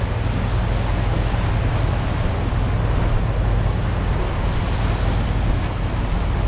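Steady outdoor wind and sea noise with a low, even rumble underneath.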